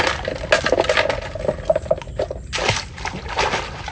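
Water sloshing and pouring in a run of irregular splashes as a xà di fish trap is lifted out of the water and emptied.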